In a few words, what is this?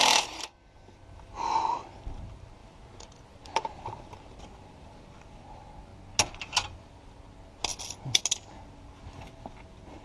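spray can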